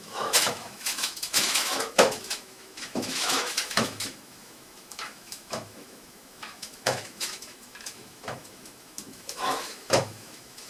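Plastic installation squeegee dragged in short strokes over wet window film on glass, a series of irregular swishing scrapes with pauses between, pushing the soapy water out from under the film.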